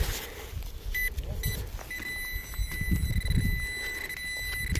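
Metal detector sounding a high steady tone: two short beeps, then a continuous tone from about two seconds in, over faint scraping of soil. It is signalling a buried iron object in the dig hole, which turns out to be an iron hook.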